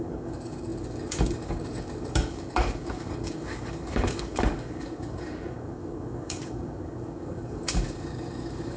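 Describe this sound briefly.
Kitchen scissors snipping through biscuit dough.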